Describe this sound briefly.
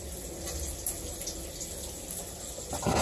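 Whisk and utensils clattering against a mixing bowl.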